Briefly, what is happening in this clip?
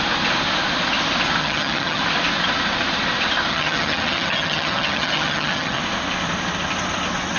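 Komatsu D85E-SS crawler bulldozer's diesel engine running under load as the machine tracks across the dirt and pushes soil with its blade.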